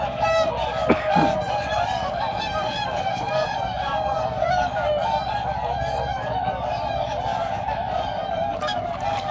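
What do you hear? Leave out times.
A large flock of whooper swans calling together: a steady chorus of many overlapping honks.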